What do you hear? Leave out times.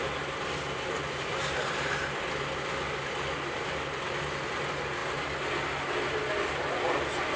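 Vintage single-decker bus's diesel engine running steadily with a low hum, heard from inside the passenger saloon, with passengers talking faintly behind it.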